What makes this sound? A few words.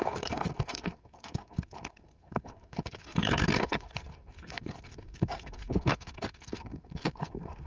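jigsaw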